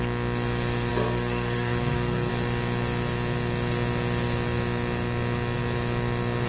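Steady electrical mains hum in the recording: a low, unchanging buzz with a stack of overtones.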